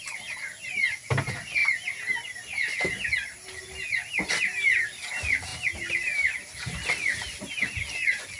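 Chickens calling, led by chicks peeping in a steady stream of short, high calls, with a few scattered knocks.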